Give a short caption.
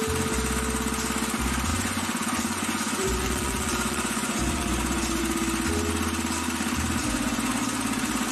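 A 6.5 HP single-cylinder petrol engine running steadily, driving a sugarcane crusher's rollers as cane is fed through.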